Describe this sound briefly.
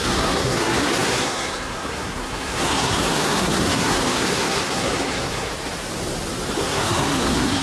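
Ocean surf.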